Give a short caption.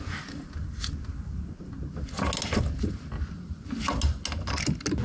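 Hand ratchet clicking in short runs as 14 mm motor-mount nuts are cranked tight with a socket and extension.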